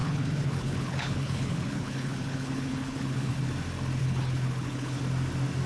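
Mini excavator's engine running steadily while the bucket digs into wet mud, its note shifting slightly a couple of times as the arm works.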